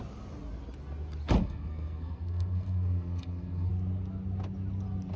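Car engine and road rumble heard from inside the cabin, a steady low hum that grows louder about halfway through. One sharp thump comes about a second in.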